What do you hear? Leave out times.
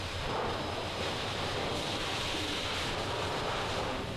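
Loud, steady rushing noise with a low rumble underneath and a faint thin high whine, swelling a little in places.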